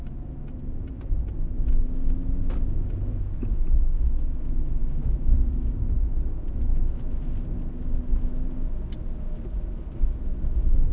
Inside driving car in rain city stop n go
Field recording from inside the car of me driving in the city on different types of road (cobblestone, asphalt), You can hear the blinker/indicator often, I had to stop and accelerate a few times.
car, city, driving, field, inside, noise, raining, street, traffic, windshield, wiper